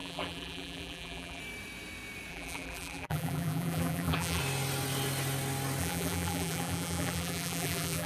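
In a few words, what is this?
band saw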